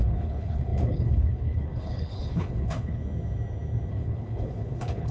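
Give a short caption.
Shunting locomotive rolling slowly along yard track, heard from inside the cab: a steady low rumble with a few scattered sharp clicks as the wheels pass rail joints and points.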